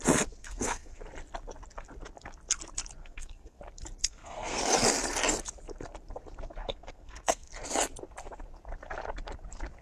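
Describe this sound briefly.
A person slurping wide flat noodles and chewing, with wet, clicky mouth sounds and several longer slurps spread through.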